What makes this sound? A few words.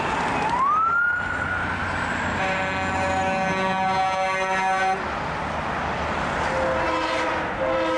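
air horn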